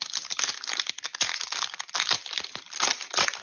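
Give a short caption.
Plastic wrapper of a 2022 Bowman Draft baseball card pack crinkling and tearing as it is ripped open by hand.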